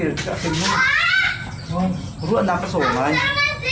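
A man talking, with children's high voices calling and playing in the background.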